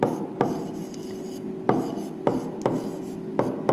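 Stylus tapping and scratching on the glass screen of an interactive whiteboard while writing: about seven sharp taps with faint scraping between them as each stroke goes down.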